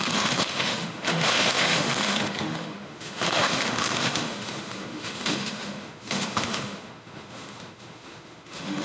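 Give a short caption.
Plastic courier mailer bag crinkling and rustling in irregular bursts as it is handled and opened.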